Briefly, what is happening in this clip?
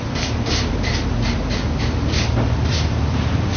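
Paintbrush stroking milk paint along white oak Windsor chair spindles.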